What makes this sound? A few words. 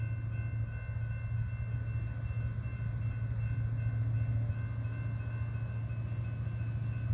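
crossing bell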